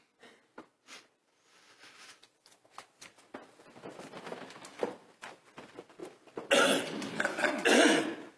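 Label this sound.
choir shuffling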